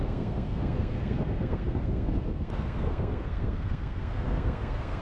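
Strong wind buffeting the microphone over waves breaking and washing up a sandy beach in a rolling swell.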